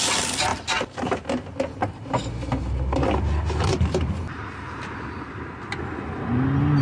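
Cordless ratchet spinning briefly on a 10 mm bolt, then a run of plastic clicks and knocks as the black plastic air-box housing is worked loose and lifted out of the engine bay. A short low hum near the end.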